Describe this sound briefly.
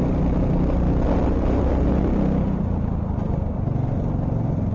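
Honda 390 cc single-cylinder four-stroke kart engine heard from the driver's seat at racing speed. The engine note rises and falls as the throttle is opened on the straights and lifted for the corners.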